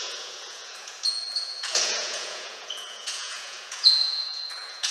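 Table tennis rally: the ball knocks sharply off the rackets and table about once a second, with several hits leaving a short high ping. Each hit echoes in a large sports hall, and the loudest ping comes about four seconds in.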